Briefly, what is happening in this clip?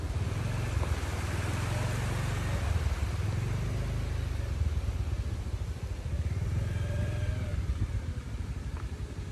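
Motorbike engine running steadily while riding, heard from the pillion seat.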